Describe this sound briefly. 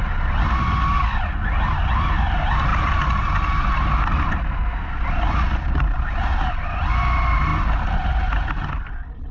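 Whine of a Traxxas Raptor R RC truck's brushless motor, picked up by a camera mounted on the truck, rising and falling in pitch as the throttle is worked, over a steady low rumble of wheels and wind.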